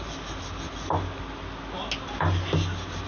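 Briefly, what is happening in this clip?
Wooden rolling pin rolling out a small round of gujiya dough on a round board: a soft rolling rub, broken by about five sharp knocks at uneven intervals as the pin and board clack.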